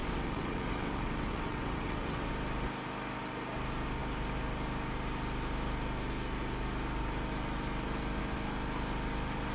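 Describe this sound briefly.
Steady running drone of a generator engine, holding an even pitch throughout.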